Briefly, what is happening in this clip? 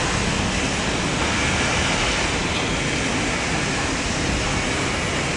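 EF65 electric locomotive hauling a freight train at very slow speed: a steady, even rumble with no distinct wheel clicks or horn.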